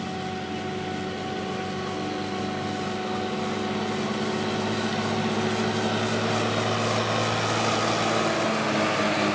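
Krone Big X 650 forage harvester running under load, chopping maize, together with a Fendt tractor hauling the silage trailer alongside. It is a steady drone of engines and machinery that grows gradually louder as the tractor and trailer come close and pass.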